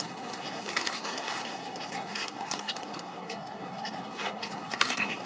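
Cinnamon bittern chicks giving short begging calls as the parent comes to feed them, over irregular faint rustling of the dry reed nest. The loudest burst of calls comes about four and a half seconds in.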